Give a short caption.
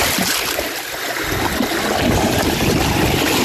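Small waves breaking and washing up over a shingle beach among rocks, the water hissing in surges as each wash runs in and drains back through the pebbles.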